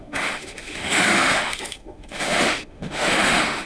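Push broom scraping across a wet stone-and-cement floor in three strokes, about a second in, about two and a half seconds in, and just after three seconds.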